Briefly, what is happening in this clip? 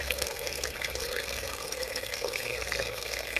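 Small mountain stream running over stones in a shallow channel: a steady babble of flowing water.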